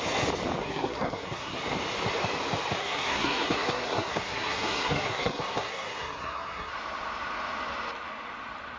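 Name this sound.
passenger train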